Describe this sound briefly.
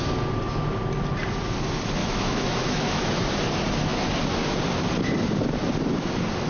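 Ferry's machinery hum with a couple of knocks.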